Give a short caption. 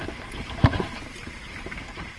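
Riding noise from a road bicycle rolling at about 16 km/h: steady wind and tyre hiss with scattered clicks and knocks.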